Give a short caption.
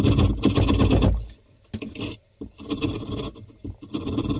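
Hand tools cutting beech in a plane-body mortise. First come two long spells of rapid back-and-forth rasping strokes from a thin blade worked inside the opening.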